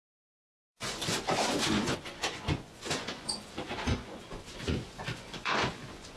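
Irregular clicks, knocks and scrapes of tiling work: hands handling ceramic wall tiles, a cardboard tile box and plastic tile spacers. The sound starts about a second in, with two louder knocks in the second half.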